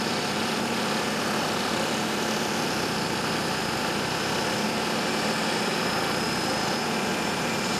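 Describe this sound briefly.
Homemade scroll saw running steadily, its blade sawing up and down through thin plywood along a curved line.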